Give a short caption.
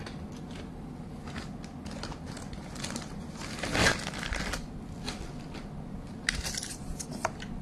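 Plastic Plarail toy train car being handled and turned over in the hands: scattered light clicks and rubbing.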